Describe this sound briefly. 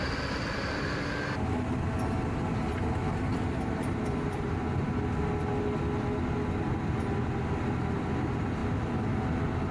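Heavy diesel trucks and earthmoving machinery running, heard in several short clips.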